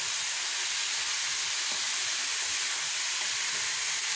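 Diced zucchini and tomato frying in oil in a deep pan, a steady sizzle, while a wooden spatula stirs them with faint knocks against the pan.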